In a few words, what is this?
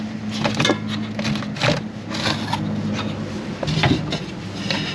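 handling noise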